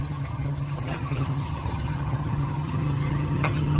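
An engine running with a steady low throb, growing louder over the last two seconds, with a single sharp click shortly before the end.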